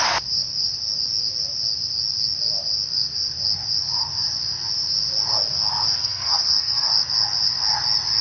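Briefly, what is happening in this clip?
Crickets trilling in a steady, high-pitched continuous chorus.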